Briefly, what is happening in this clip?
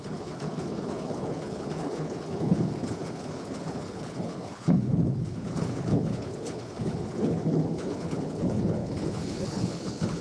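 Thunderstorm: thunder rumbling almost without a break over steady rain.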